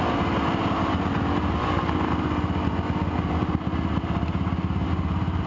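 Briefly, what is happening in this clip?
Motorcycle engine running steadily, its pitch and level barely changing.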